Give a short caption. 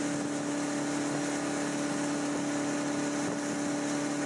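Towboat engine running steadily at speed, about 36 mph, under a continuous hiss of water spray thrown up by a barefoot skier's feet.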